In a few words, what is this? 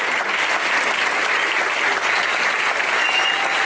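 applause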